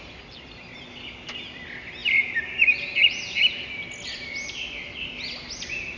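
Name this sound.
birds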